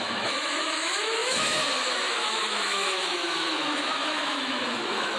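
Formula One cars with 2.4-litre V8 engines passing at racing speed. The engine note rises as a car approaches about one and a half seconds in, then falls away over the next few seconds as it goes by, with several cars close together.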